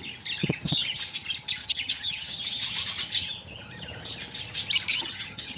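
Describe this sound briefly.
A flock of budgerigars chattering: a dense, continuous stream of short high chirping calls from several birds at once, thinning briefly a few times.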